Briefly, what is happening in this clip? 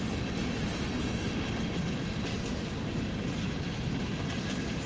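Mixed freight cars, covered hoppers and centerbeam flatcars, rolling steadily past close by: a loud, continuous rumble of steel wheels on rail with clickety-clack over the rail joints.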